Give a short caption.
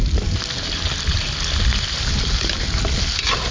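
Oxtail pieces, garlic and onion sizzling in a large metal wok while a metal spatula stirs them, scraping and clinking irregularly against the pan.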